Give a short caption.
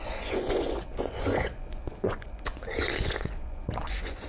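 Slushy ice frozen in a water bottle being bitten and chewed: repeated crisp crunches and crackling as chunks of ice break between the teeth.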